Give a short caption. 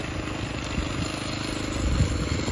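Small two-stroke engine of a petrol string trimmer idling steadily, without cutting.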